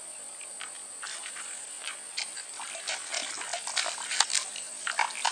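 Water splashing at the surface of a weedy swamp in a string of short, sharp splashes that come thicker over the last two or three seconds. Under it runs a steady, high-pitched insect buzz.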